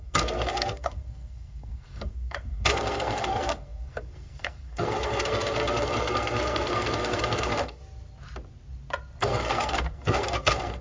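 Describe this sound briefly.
Bernina 1008 sewing machine stitching through fabric in stop-start bursts.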